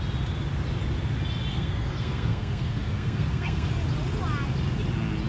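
Busy street traffic: a steady rumble of many motorbike engines running and passing close by, with scraps of voices over it.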